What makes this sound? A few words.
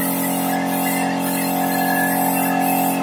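spray gun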